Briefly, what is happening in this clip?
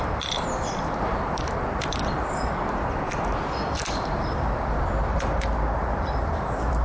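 Carrion crow's beak clicking and tapping on the feeder table and tray as it picks at pieces of shrimp, a scattering of short sharp clicks. Faint chirps of small birds and a steady low rumble run underneath.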